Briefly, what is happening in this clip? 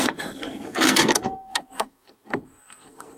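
VHS cassette and video cassette recorder mechanism: loud plastic clattering and clunks.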